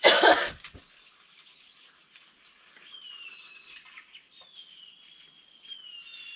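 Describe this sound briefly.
A bird calling again and again in short falling chirps over a steady high-pitched buzz.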